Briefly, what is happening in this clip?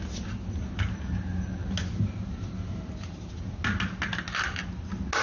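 Toy packaging being unboxed by hand: plastic crinkling and tearing, with scattered small clicks and taps at irregular intervals over a low steady hum.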